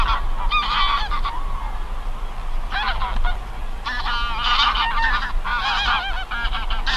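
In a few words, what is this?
geese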